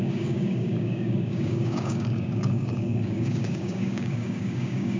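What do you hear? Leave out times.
Wooden toy subway cars rolled by hand along a wooden track: a steady rolling rumble of wooden wheels on wood, with a few faint clicks.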